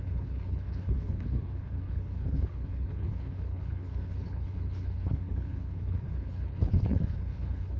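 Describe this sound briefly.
Ship's machinery running with a steady low hum that has a fixed pitch and does not rise or fall. Two short thumps come late on.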